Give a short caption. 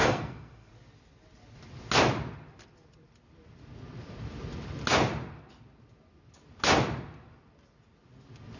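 Indoor shooting range.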